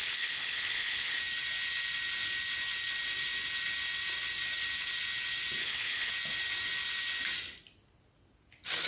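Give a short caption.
LEGO Technic M motors driving the boom and hook winches through 8:1 gearing, a steady gear whine in two long runs with a short pause between.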